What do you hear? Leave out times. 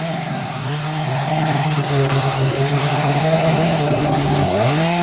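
Two-stroke chainsaw running while cutting up a fallen tree, its engine pitch wandering up and down.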